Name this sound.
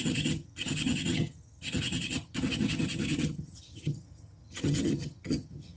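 nail file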